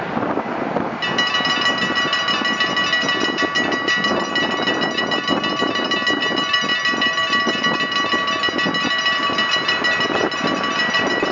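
Level-crossing warning bells start ringing about a second in, a rapid, steady ringing that keeps on as the barriers come down: the signal that a train is approaching.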